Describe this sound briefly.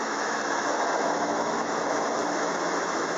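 Automatic car wash water jets spraying and pelting the car's windows and body, heard from inside the car, over a steady low hum.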